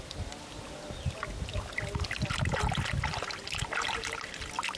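Hands squelching and splashing in wet mud and shallow muddy water while digging out and rubbing clean a freshwater clam, with irregular small splashes, drips and wet clicks.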